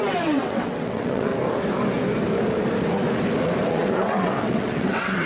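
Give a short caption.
A dense stream of motorcycles, sport bikes and big touring cruisers, riding past with engines running together.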